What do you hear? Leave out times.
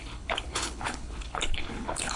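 Crisp, caramelized matcha kouign-amann pastry being bitten and chewed, with many sharp crackling crunches.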